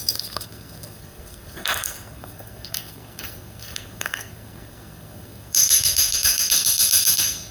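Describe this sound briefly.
Small plastic items handled with scattered clicks.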